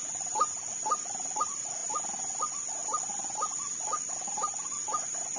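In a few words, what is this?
waterhen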